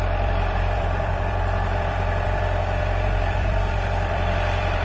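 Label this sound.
excavator engine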